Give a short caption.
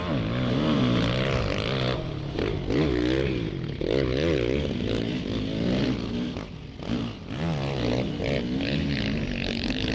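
Dirt bike engine revving up and down again and again, the pitch rising and falling with the throttle.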